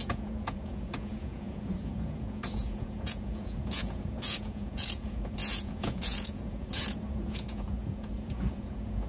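Hand ratchet clicking in short bursts, about two back-strokes a second for several seconds from about two and a half seconds in, as a T25 Torx screw is backed out of the steering column trim. A steady low hum runs underneath.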